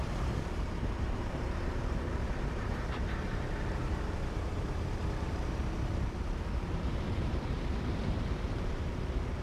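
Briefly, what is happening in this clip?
Rental kart's engine running at racing speed, its pitch rising and falling through the corners and straights, heard through heavy wind rumble on a kart-mounted camera, with a few louder gusts.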